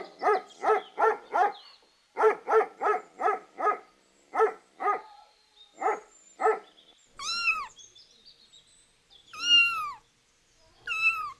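Kittens meowing: three separate high meows, each rising then falling, in the second half. Before them comes a run of short, quick animal calls, about three a second, that trail off to a few scattered ones.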